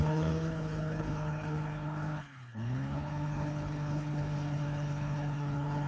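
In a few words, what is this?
brush cutter engine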